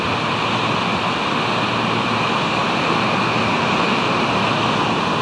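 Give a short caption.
Steady hiss of ocean surf and wind on the nest camera's microphone.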